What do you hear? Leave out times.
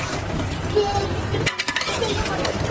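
A metal ladle stirring cubed potatoes in a large metal pot, clinking and scraping against the pot's side with several sharp clinks.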